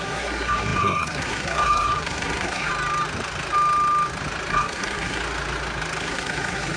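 Bull backhoe loader's reversing alarm beeping about once a second over its running diesel engine. The beeps stop about four and a half seconds in, and the engine runs on steadily.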